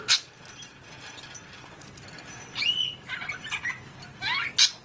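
Zebra finches calling: a string of short, irregular chirps and squeaky calls, several sliding up or down in pitch, with a few sharp, louder chirps.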